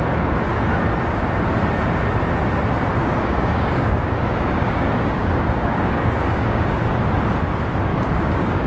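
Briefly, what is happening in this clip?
Steady outdoor rumble and hiss with a low hum, like a field recording by a road.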